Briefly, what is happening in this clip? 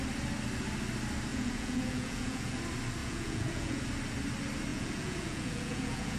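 Steady low rumble of distillery machinery running in a tequila fermentation hall, with faint voices in the background.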